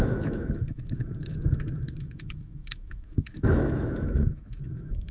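Muffled underwater sound from a camera in the water: a steady low rumble of water with scattered small clicks, and two louder rushing bursts, one at the start and one about three and a half seconds in.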